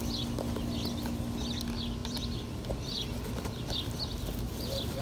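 Small birds chirping over and over, about two short calls a second, over a faint steady hum from a Greenworks 60V electric lawn mower that drops out about halfway through and comes back near the end.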